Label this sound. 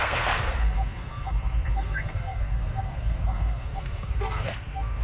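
cast net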